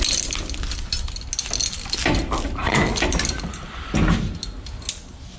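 Raccoon hide being pulled down off the hind leg with a steel skinning rod: scattered rustles and sharp clicks as the skin separates, with light metallic clinks.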